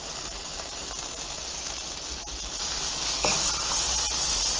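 Beef patties sizzling steadily on a hot cast-iron plancha as they sear to a crust, a little louder from about three and a half seconds in.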